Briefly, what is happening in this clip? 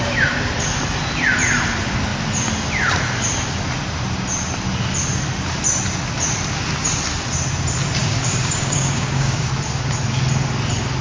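Forest ambience.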